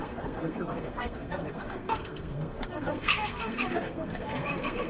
sensouji temple, asakusa, tokyo - wooden sticks oracle